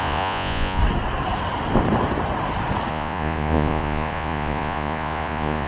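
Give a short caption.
City street ambience.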